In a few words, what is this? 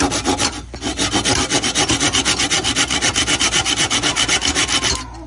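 bamboo cutting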